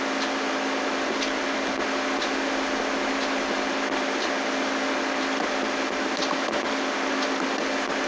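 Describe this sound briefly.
Scattered sharp clicks of a computer mouse and keyboard keys, single or in quick little runs, over a steady hiss and faint hum from the recording.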